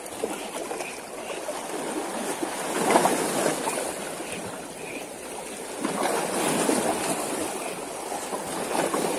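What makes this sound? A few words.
sea waves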